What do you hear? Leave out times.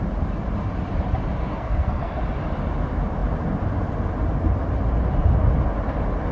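Steady low outdoor background rumble with no train passing, uneven in the lowest range.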